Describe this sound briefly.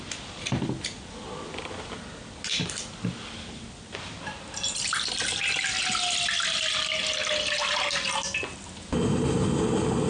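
A few sharp snips of kitchen scissors trimming bracken stems.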